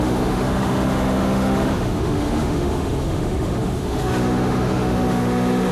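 Yamaha R15's single-cylinder engine running at high revs under hard acceleration at about 87 km/h, with wind rushing over the microphone. The engine note breaks up twice, about two and four seconds in, then holds steady and strong.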